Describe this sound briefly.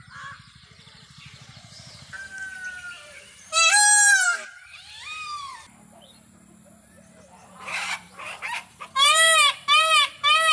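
Indian peafowl (peacock) calling: loud, high, wailing calls that rise and fall in pitch, in groups of two or three with pauses between.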